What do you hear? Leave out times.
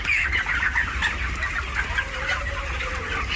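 A large flock of broiler chickens clucking and chattering all at once in a dense, continuous din, with individual calls popping out now and then. A steady low hum runs underneath.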